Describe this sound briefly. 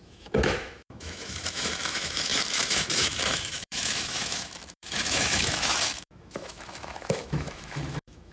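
Tissue paper and packaging crinkling and rustling as a luxury handbag is unwrapped, in several bursts, some cut off abruptly.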